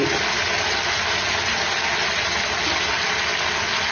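Fish pickle masala frying in oil in a kadai, a steady sizzle.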